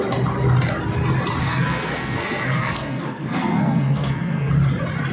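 City street traffic noise: a steady hum of passing vehicles that rises and falls, with a few faint clicks.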